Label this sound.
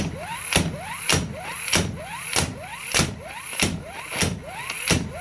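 impact wrench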